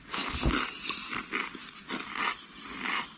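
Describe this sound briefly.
Chewing a toasted bagel and egg sandwich stuffed with Doritos: irregular crunching bites.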